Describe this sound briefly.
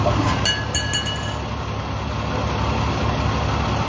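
Fire truck's diesel engine idling steadily. Voices murmur in the background.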